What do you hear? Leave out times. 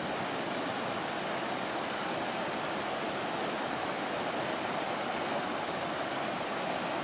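Fast-flowing river rushing over rocky rapids: a loud, steady, even rush of water.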